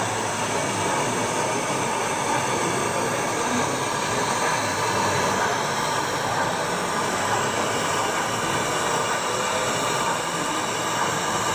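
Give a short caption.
Model trains running on a layout: a steady, even running noise with no clear beats or pauses.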